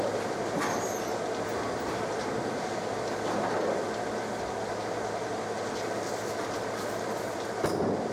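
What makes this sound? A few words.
bowling ball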